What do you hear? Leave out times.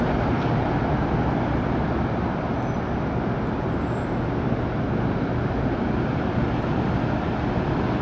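Steady city traffic noise.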